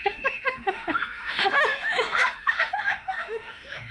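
Women laughing in short repeated bursts, loudest about two seconds in.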